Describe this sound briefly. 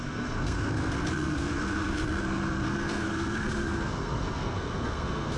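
Dirt bike engine running, its pitch wavering up and down, over a regular high ticking.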